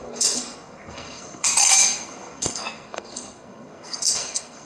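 Kitchenware clinking and clattering four times, the loudest about two seconds in.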